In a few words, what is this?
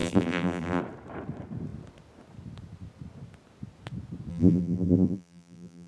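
rifle shot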